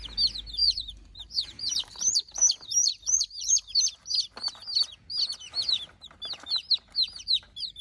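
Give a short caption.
Chicks peeping continuously.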